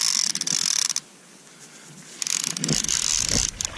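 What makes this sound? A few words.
fishing reel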